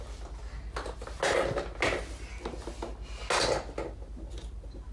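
Hollow plastic Easter eggs clacking as they are picked up and handled: three sharp knocks, the first about one and a half seconds in, the next half a second later, and the last about two seconds after that.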